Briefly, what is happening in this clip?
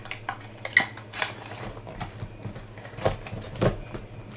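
Baseball trading cards and their box packaging being handled and opened: irregular clicks, taps and rustles, over a steady low hum.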